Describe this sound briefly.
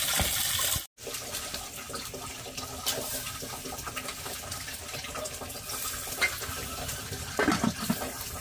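Running water close by, with scattered small knocks and clicks.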